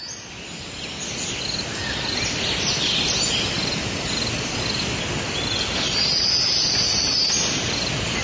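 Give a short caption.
Forest ambience fading in from silence: a steady chirring of insects such as crickets.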